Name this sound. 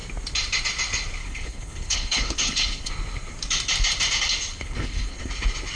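airsoft gun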